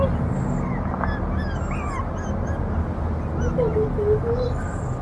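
Four-week-old West Highland White Terrier puppies whimpering, with many short rising-and-falling cries and a longer wavering whine about three and a half seconds in.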